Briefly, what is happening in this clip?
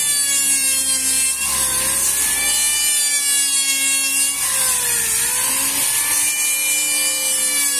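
Handheld electric wood planer running and cutting along a wide board in repeated passes.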